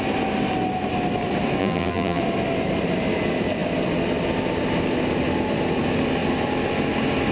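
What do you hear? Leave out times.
Can-Am Renegade 800R ATV's V-twin engine running under way, its pitch drifting up and down with speed.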